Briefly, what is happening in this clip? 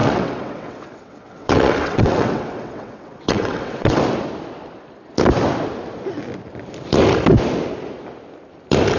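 Fireworks going off.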